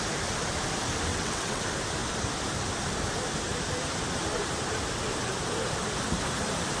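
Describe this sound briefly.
Flash-flood torrent of muddy water rushing and churning: a loud, steady rush of water with no let-up.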